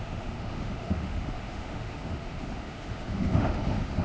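Wind buffeting a handheld camera's microphone outdoors: a steady, uneven low rumble.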